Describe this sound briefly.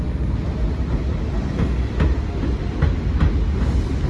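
R46 New York City Subway train pulling away: its traction motors whine up in pitch as it accelerates, and its wheels clack over the rail joints.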